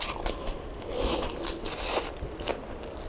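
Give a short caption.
Mukbang eating sounds: a person biting and chewing deep-fried crispy pata (pork knuckle), with many irregular crisp crunches and crackles.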